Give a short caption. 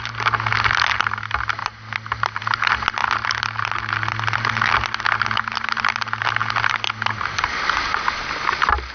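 Jet ski engine running steadily while towing, its pitch stepping up and down a few times, under loud rushing and splashing of churned river water against the craft.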